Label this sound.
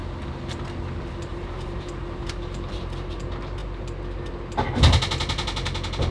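truck engine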